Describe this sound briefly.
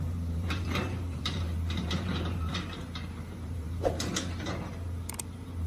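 Caterpillar hydraulic excavator's diesel engine running steadily as it digs, its drone shifting in level with the work.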